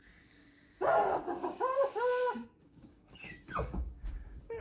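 A dog barking a few times in quick succession, starting suddenly about a second in.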